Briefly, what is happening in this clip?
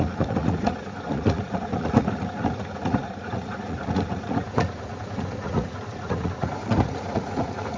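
Small tabletop Hollander beater running: its electric-motor-driven roll churns chopped cotton rag and water, beating it into paper pulp. A steady hum with irregular sharp knocks and splashes as rag passes under the roll.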